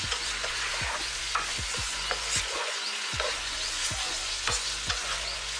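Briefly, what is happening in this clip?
Chicken curry mixture (chicken, onions, tomatoes and spices) sizzling in hot oil in a pan while it is stirred, with scattered clicks and scrapes of the utensil against the pan.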